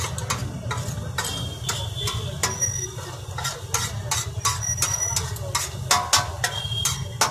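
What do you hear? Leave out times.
Flat steel spatula scraping and clacking against a large flat metal griddle (tawa) as a pea and samosa chaat mixture is mashed and stirred, with many quick, irregular strokes. A steady low hum runs underneath.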